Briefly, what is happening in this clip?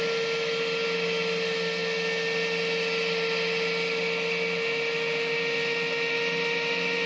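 Steady electrical hum: one strong mid-pitched tone with fainter higher tones above it, unchanging throughout.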